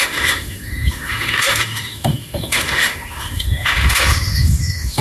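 Small water slaps, drips and knocks around a kayak on the move, with a low rumble swelling about four seconds in.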